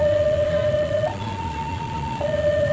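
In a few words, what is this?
level crossing alarm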